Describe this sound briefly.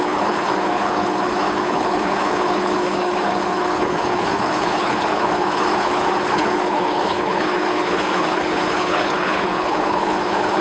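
Steady running noise of a moving narrow-gauge train heard from on board: the diesel locomotive just ahead droning, with several steady tones, over the rumble of wheels on the rails.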